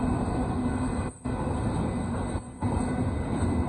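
Intermodal freight train cars rolling past a grade crossing, making a steady rumble of wheels on the rails. The sound dips briefly twice, about one and a half seconds in and near three seconds in.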